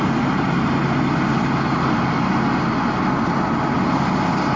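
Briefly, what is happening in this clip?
Rostselmash Acros 560 combine harvester running steadily while harvesting grain: a continuous engine and threshing drone.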